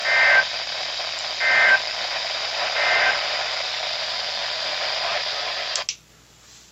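Midland NOAA weather radio playing broadcast static hiss, broken by three short two-tone data bursts about a second and a half apart: the SAME end-of-message tones that close an EAS alert. About five and a half seconds in there is a click and the audio cuts off as the radio mutes.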